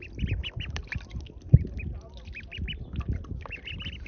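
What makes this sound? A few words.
duckling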